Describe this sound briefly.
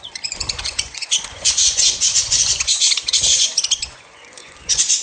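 A flock of budgerigars chattering and chirping continuously in dense, overlapping warbles while they feed, with brief bursts of wing flapping and low thumps as birds flutter about.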